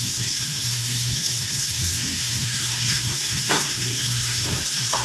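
Shrimp, garlic and green chilies frying in butter in a pan, a steady sizzle as the added butter melts. A few light clicks of the metal spatula against the pan in the last couple of seconds.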